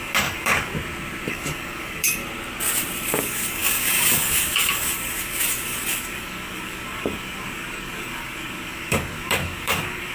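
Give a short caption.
Claw hammer driving nails into a wooden batten: runs of several sharp strikes with pauses between, as nail after nail is hammered in.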